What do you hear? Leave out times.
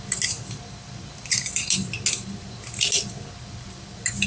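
A bar of soap scored into small cubes being scraped and crumbled apart with a carving tool, the cubes and shavings breaking off in repeated crisp crackling crunches in short bursts.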